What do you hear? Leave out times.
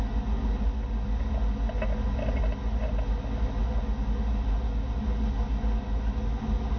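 Motorboat engine running steadily at speed while towing a water skier.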